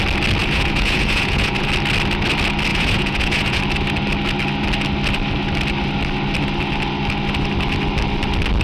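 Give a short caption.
Motorboat engine running steadily at speed while towing a tube, with a steady rushing noise over it.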